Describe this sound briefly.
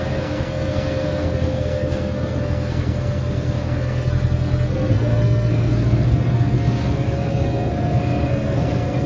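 Cabin sound of a 1995 New Flyer D40LF city bus under way: its Detroit Diesel Series 50 engine and Voith DIWA transmission running with a steady low drone and a whine, over tyre noise from the wet road.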